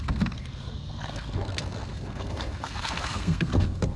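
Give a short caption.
Knocks and clunks on a plastic fishing kayak's hull as the angler moves and handles gear, over a steady low rumble.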